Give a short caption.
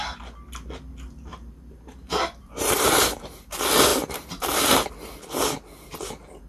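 A person eating spaghetti noodles from a bowl of soup.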